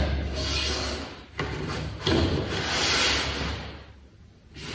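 Corrugated cardboard being handled: rubbing and scraping as boxes and flaps slide against each other, with a sharp tap about one and a half seconds in and a thud shortly after, then a brief pause near the end before the rubbing resumes.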